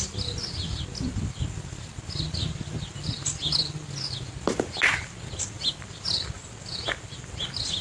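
Two sharp metallic clacks about four and a half seconds in, a rolled pétanque boule knocking into the steel boules around the jack, the second clack the louder and ringing briefly. Small birds chirp throughout, and light steps crunch on gravel near the end.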